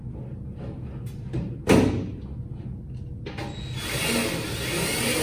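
Cordless drill driving a self-drilling, self-tapping screw into the sheet-metal fixture: a steady whir of about two seconds, starting a little past the middle. About two seconds in there is a single loud, short clack.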